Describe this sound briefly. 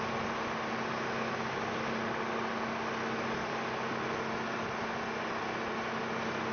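Engine of a Sea-Lift self-propelled hydraulic boat trailer running at a steady speed, a constant hum.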